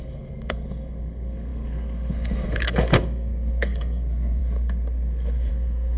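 Handling noises on a desk: a few small knocks and paper rustles, the loudest cluster about three seconds in, over a steady low hum.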